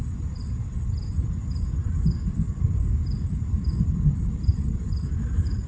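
Crickets chirping, short high-pitched chirps repeating about two to three times a second, over a steady low rumble.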